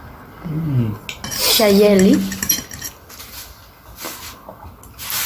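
A metal fork clinks and scrapes against a plate as pasta is twirled and eaten. A woman's voice sounds twice in the first half, a short falling hum about a second in and a louder voiced sound about two seconds in.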